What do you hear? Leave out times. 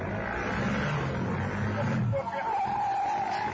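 A motorcycle engine running on a street, with people's voices shouting over it.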